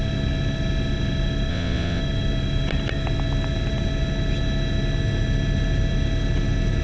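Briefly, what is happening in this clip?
Helicopter in flight, heard from inside the cabin: a steady drone with steady high-pitched whining tones above it. A few sharp clicks are scattered through.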